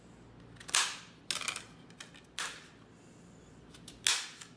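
Kitchen knife chopping peeled pumpkin into cubes, each cut ending in a sharp knock of the blade on a thin cutting board: four clear chops at uneven intervals, with a few lighter taps between.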